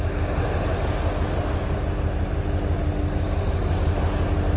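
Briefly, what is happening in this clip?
Deep, steady engine rumble from a large ship under way, pulsing rapidly and evenly, over a wash of wind and water noise.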